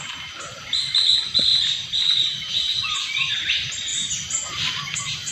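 Bird calling: a steady run of short high chirps, about two or three a second, with a few lower falling notes about three seconds in.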